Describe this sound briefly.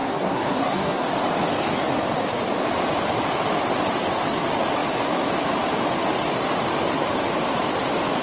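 Mountain river water rushing steadily over rocks.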